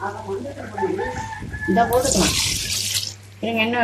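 Water poured from a steel tumbler into an aluminium pressure cooker over rice, a splashing pour lasting about a second midway through.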